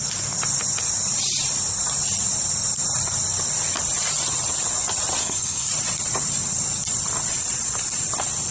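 A steady, high-pitched chorus of crickets, with a few sharp clicks scattered through it.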